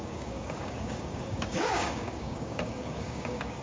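A single short rasping scrape about halfway through, from a metal dent-repair rod moving against the inside of a car's steel deck lid, with a couple of faint ticks after it.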